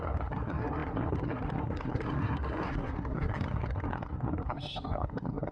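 Wind buffeting the microphone of a moving bike, a loud steady rumble and hiss. A short high-pitched sound cuts through once, near the end.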